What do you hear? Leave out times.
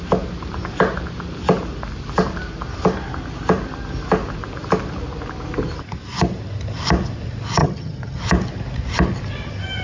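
Kitchen knife chopping carrots on a thick round wooden chopping block.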